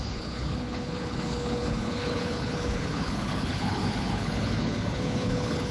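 An engine running steadily, with a rushing noise over it and a faint hum that shifts slightly in pitch.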